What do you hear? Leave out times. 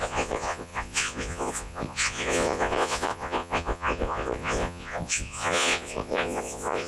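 Close-miked chewing and biting of glazed cola chicken wings.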